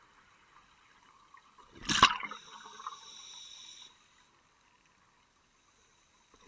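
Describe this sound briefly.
Scuba regulator breathing underwater.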